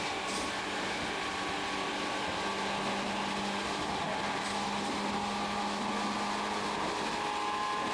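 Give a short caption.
Tobu 1800 series electric train running at speed, heard from the vestibule of a motor car: steady traction motor and gear hum over wheel-on-rail rumble.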